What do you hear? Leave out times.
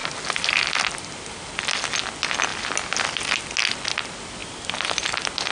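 A metal spoon stirring crisp corn-and-oat peanut butter cereal balls in milk in a glass bowl: irregular crackling and crunching strokes with a few short lulls.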